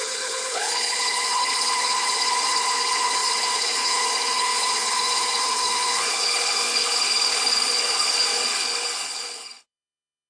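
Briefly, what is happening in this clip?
KitchenAid stand mixer with a wire whisk whipping cream-cheese whipped-cream frosting toward stiff peaks.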